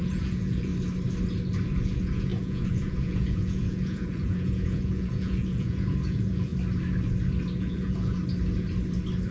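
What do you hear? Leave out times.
Steady background hum with a constant low tone and an even, trickling hiss.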